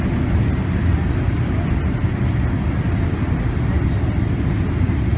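Steady cabin noise of a Boeing 787 airliner on approach, heard from a window seat over the wing: a constant low rumble of the engines and rushing air.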